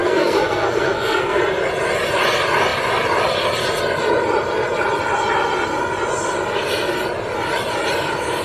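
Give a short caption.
An engine running steadily, its drone wavering slowly in pitch.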